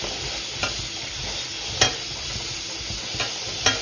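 Tap water running steadily onto chickpeas in a stainless steel colander as a hand stirs them through, with a few short sharp clinks, the loudest about halfway through.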